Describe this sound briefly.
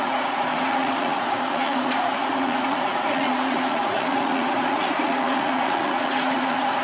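Cabin noise aboard a Seibu 8500 series rubber-tyred guideway train running at steady speed: an even rolling rumble with two steady humming tones held level over it.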